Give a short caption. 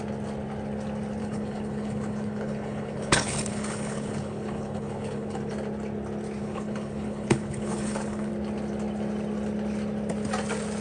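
A steady machine-like hum.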